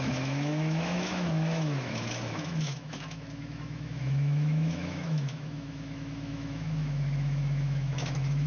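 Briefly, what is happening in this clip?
Rock buggy's engine revving up and falling back in repeated swells as it crawls up a boulder ledge, with scattered sharp knocks.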